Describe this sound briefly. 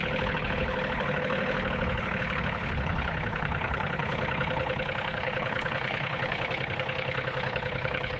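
An RK compact tractor's diesel engine running steadily while its front-loader grapple carries a log.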